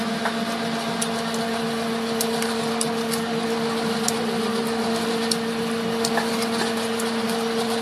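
Steady machine hum with a low and a higher tone, unchanging throughout, with short sharp clicks scattered over it from a person chewing crisp wax apples (tambis).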